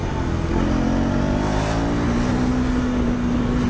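Motorcycle engine running at cruising speed with wind noise on the microphone. The engine note dips, then steps up about a second in, and holds steady after that.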